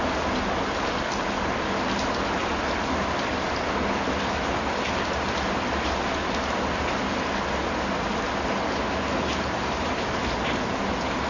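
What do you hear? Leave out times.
Steady rain falling, with scattered faint drop ticks.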